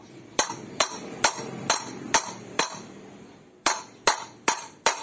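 Hammer striking a 32 mm steel socket held on the outer ring of a new sealed bearing, driving the bearing into a motorcycle front mag wheel's hub. Regular metallic strikes, about two a second, each with a short ring, pausing for about a second just past the middle.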